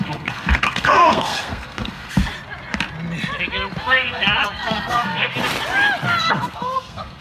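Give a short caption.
Wrestlers' bodies thudding and slapping on a backyard ring mat amid excited shouting voices.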